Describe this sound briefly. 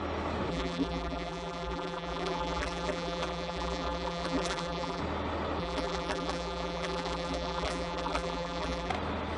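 Armored military vehicle's engine running steadily, with scattered sharp cracks of gunfire.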